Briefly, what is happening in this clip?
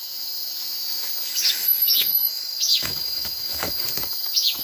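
Forest insects droning steadily at a high pitch.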